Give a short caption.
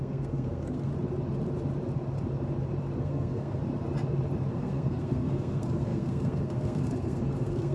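Steady cabin noise inside a Boeing 737-800 in flight: the drone of its CFM56 turbofan engines and rushing airflow, with a constant low hum.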